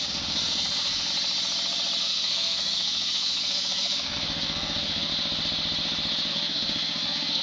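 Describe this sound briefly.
Large belt-driven circular saw blade on a sawmill bench, running steadily and cutting lengthwise through a coconut palm log, with the machine's drive running beneath.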